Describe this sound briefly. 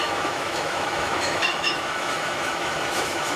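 Coal forge fire burning under a forced air blast: a steady rushing noise, with a few faint high-pitched ticks.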